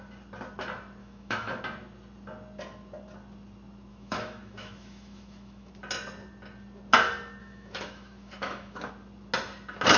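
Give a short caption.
A sheet-metal cover panel being set onto a portable generator's steel frame: a run of irregular metal clanks and rattles.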